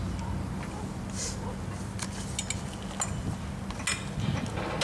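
Light metallic clicks and knocks from a gun-lock clamp being fitted onto the steel gun bar of a line striper, one louder click about four seconds in, over a steady low hum.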